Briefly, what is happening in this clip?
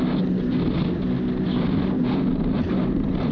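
Yamaha WaveRunner jet ski's four-stroke engine running at high speed, the hull slapping through choppy water with spray hissing past.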